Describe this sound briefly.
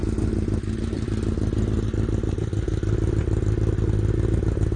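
A 2016 Kawasaki ZX-10R's inline-four engine idling steadily through an Akrapovič titanium full exhaust, just after start-up.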